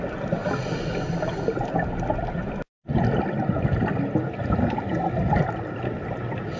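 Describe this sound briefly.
Underwater sound through a scuba diver's camera housing: a steady muffled rush of water.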